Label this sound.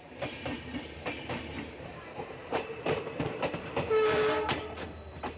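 train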